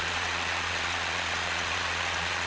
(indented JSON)
{
  "title": "Poznan, Mateckiego street - unreadable cd",
  "date": "2019-04-30 11:46:00",
  "description": "domestic recording. a sound that used to be almost an everyday experience but now becoming more and more obsolete. I'm getting rid of my old laptop. It's the last device I have with a cd drive. You can hear the sound of an unreadable cd. The drive is trying to access the files but it struggles and in the end just spins really fast endlessly. seems like I won't get to hear this any more. (roland r-07)",
  "latitude": "52.46",
  "longitude": "16.90",
  "altitude": "100",
  "timezone": "Europe/Warsaw"
}